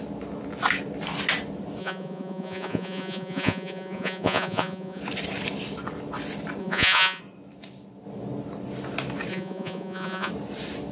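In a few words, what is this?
cap gun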